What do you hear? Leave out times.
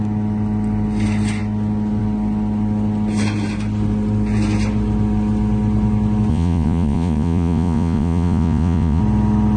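Wheeled excavator's diesel engine running steadily under work.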